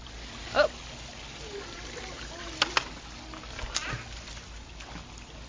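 Water trickling steadily at a swimming pool's edge, with a few sharp knocks and small splashes about two and a half and three and a half seconds in as a dachshund grabs a floating squirt-gun toy out of the water.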